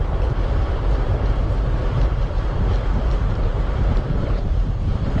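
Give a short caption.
Wind buffeting the microphone of a camera on a moving bicycle: a steady low rumbling noise.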